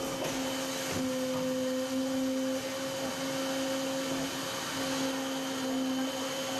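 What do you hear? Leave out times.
Filtration molding press in operation: a steady mechanical drone with a humming tone that swells and eases several times, over a faint high whine.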